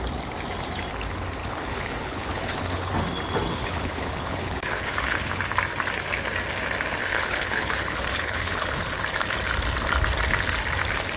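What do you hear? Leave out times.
Marinated trevally pieces deep-frying in a kadai of hot oil: a steady sizzle with fine crackling as the oil bubbles around the fish.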